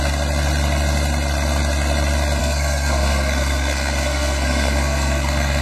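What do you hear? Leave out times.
New Holland TM-series tractor's diesel engine running steadily as it pulls a plough through the soil, a constant low drone.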